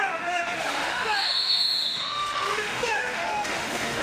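Spectators and coaches shouting over one another during a wrestling bout, several voices overlapping with no clear words.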